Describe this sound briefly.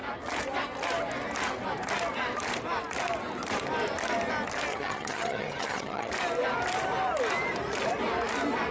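A Kecak chorus of many men chanting the fast, interlocking "cak-cak-cak" rhythm, with single voices calling and shouting over it.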